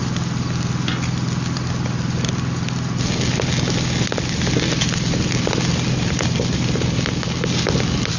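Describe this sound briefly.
Steaks sizzling on a grill grate over a wood fire, the burning logs crackling.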